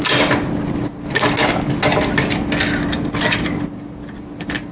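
3D printed plastic Strandbeest leg parts clicking and scraping as they are handled and pushed together, several light irregular clicks, over a faint steady hum.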